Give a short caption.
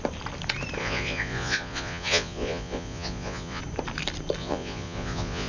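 Close-miked eating of konjac jelly: short wet clicks, slurps and chews scattered irregularly as the jelly is sucked from squeeze pouches, with plastic jelly packets crinkling now and then.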